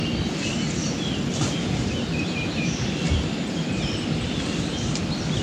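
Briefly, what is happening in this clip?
Riverside ambience: songbirds chirping and trilling on and off over a steady low rushing noise.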